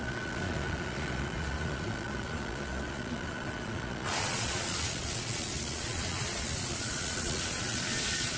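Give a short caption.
Doosan DB130CX CNC horizontal boring mill running: a steady high whine comes and goes in stretches.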